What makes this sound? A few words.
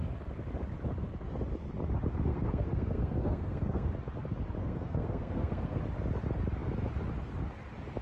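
wind noise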